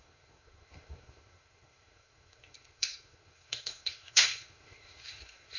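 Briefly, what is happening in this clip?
Climbing hardware (a carabiner and pulley on the rope) clicking and clinking as it is handled.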